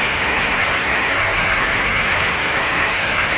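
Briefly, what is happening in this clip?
Loud, steady rush of a stream in flash flood.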